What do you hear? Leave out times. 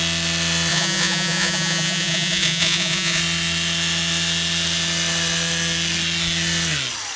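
String trimmer (weed whacker) motor running at full speed in two runs.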